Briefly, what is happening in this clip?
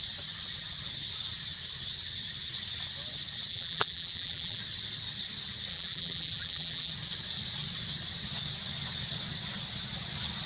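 Steady outdoor ambience in trees: a constant high insect drone over a low wind rumble.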